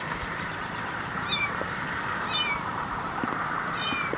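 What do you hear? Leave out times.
Kittens mewing.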